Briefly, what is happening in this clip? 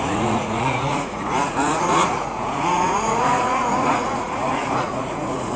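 Small engines of several radio-controlled off-road racing cars buzzing, each rising and falling in pitch as the cars rev and brake around the dirt track.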